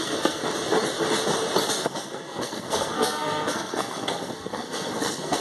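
Passenger train coach running along the track, heard from its open doorway: a steady rattling clatter of wheels and carriage.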